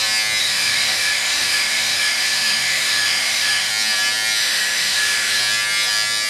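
Corded electric beard trimmer buzzing steadily as it is run over a beard, with an even, unwavering hum.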